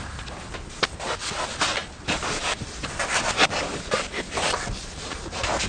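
Cloth rag rubbing and wiping along the plastic and metal door frame of a side-by-side UTV, cleaning the seal surface with rubbing alcohol. The sound is faint, irregular rustling and scuffing with a few light knocks.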